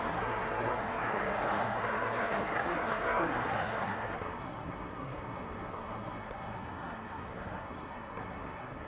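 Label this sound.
light-rail train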